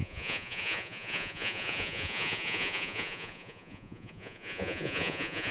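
Thin plastic bag crinkling and rustling as it is handled close up, in two stretches with a short lull in the middle. A brief low bump at the very start.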